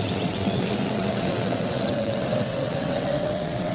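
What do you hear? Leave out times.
Fuel tanker truck driving along a wet road: steady engine running with a continuous hiss of tyres on the wet surface, and a few faint high chirps.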